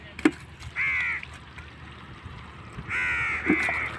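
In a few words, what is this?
crow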